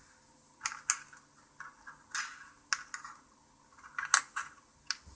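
Scattered light clicks and taps, about a dozen at irregular spacing, of small plastic phone parts and tiny screws being handled and set down on a mat.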